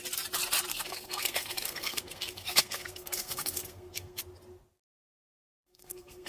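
Aluminium foil wraps on the fingertips crinkling and crackling as they are squeezed and pulled off after a gel-polish soak-off. The crackling stops abruptly about four and a half seconds in, and fainter crinkles and clicks follow after a short silent gap, over a faint steady hum.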